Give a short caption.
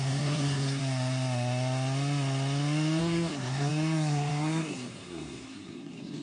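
Two-stroke petrol chainsaw making a felling cut through the base of a large eucalyptus trunk. It idles briefly.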